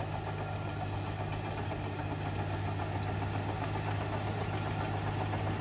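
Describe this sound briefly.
Komatsu D85EX crawler dozer's diesel engine running under load at a steady pitch as the blade pushes and levels soil, growing gradually louder as the machine comes closer.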